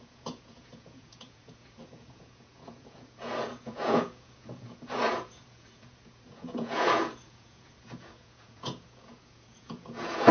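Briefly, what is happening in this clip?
Piston rings being turned and set in the grooves of a piston by hand: short metal-on-metal scrapes and rubs with a few sharp clicks.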